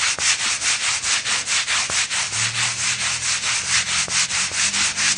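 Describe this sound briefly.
Hands rubbing briskly over a person's upper back through a thin top during a soft-tissue massage of back knots.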